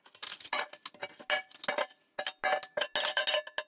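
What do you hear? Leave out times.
Small copper granules and scraps rattling and clinking against a stainless steel bowl as they are stirred and tipped by hand. The bowl rings faintly under the many small hits.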